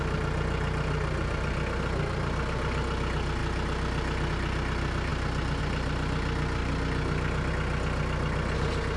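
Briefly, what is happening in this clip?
Branson 3725 compact tractor's diesel engine running steadily after a cold start, heard from the driver's seat.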